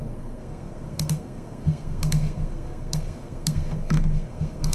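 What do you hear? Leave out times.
About half a dozen faint, scattered clicks of a computer mouse, some in quick pairs, over near silence.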